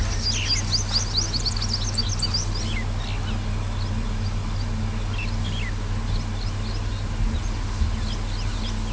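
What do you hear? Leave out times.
Wild birds calling.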